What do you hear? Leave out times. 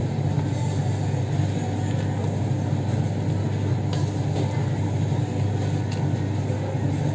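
A steady low machine hum, even in level throughout.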